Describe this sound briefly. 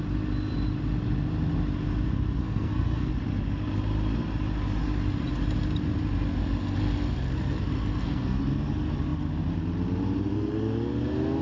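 Sport motorcycle engine holding a steady note while cruising.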